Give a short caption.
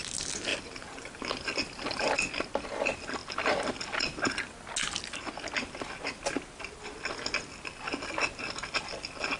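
A man eating Hungarian sausage and light Spam dipped in sauce: biting and chewing.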